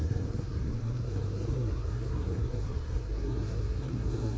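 Motorcycle engine running at low speed, heard from the rider's own camera as a steady, loud low rumble mixed with road and wind noise.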